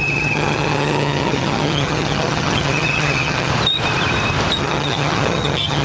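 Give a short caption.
Dense motorbike and car traffic heard from the back of a moving motorbike: many small engines running steadily close by, with a short horn beep now and then.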